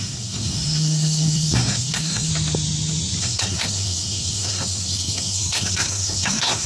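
Latch and handle of a glass storm door clicking as it is worked: several short sharp clicks, mostly in pairs, over a steady buzz of insects.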